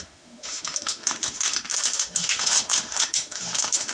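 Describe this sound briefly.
Plastic bag holding slime crinkling and crackling as it is handled.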